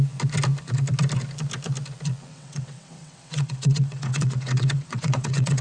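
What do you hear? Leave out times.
Computer keyboard being typed on in quick bursts of keystrokes with short pauses between, over a low hum that swells with each burst.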